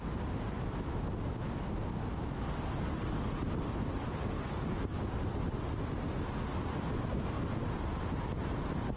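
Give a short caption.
Steady wind noise on a roof-mounted GoPro's microphone as an electric Tesla Model X drives at road speed, with low road noise underneath and no engine sound.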